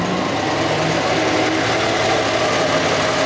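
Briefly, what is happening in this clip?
PAZ school bus engine running steadily close by: a loud, even drone that holds without revving up or down.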